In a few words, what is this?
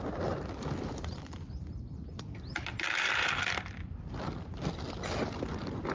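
dog kibble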